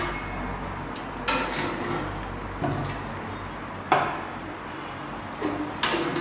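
Rotary evaporator parts being handled during assembly: about seven short, sharp knocks and clinks of hard parts being set down and fitted, spread over several seconds.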